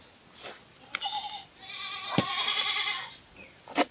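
A goat bleating: a short call about a second in, then a longer, louder, wavering bleat.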